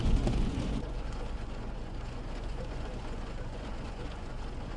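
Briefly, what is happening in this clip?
Heavy rain falling.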